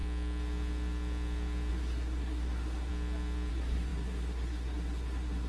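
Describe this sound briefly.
Steady electrical mains hum, a low buzz with a stack of overtones, on the recording line.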